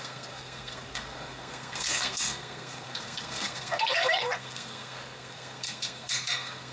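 A cat giving a short, wavering meow about three and a half seconds in. A few rustles and light clicks come from handling the metal cabinet parts.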